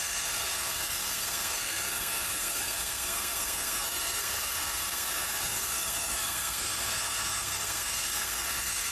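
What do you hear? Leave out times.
Handheld soldering torch flame hissing steadily as it heats a copper refrigerant line joint for soldering.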